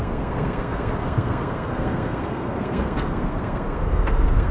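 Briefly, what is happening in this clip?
Sailboat's inboard engine running steadily as the boat motors under way.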